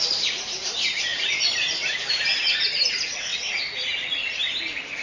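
Cucak hijau (green leafbird) singing a fast, unbroken stream of varied chirps, trills and whistled phrases, high-pitched and busy.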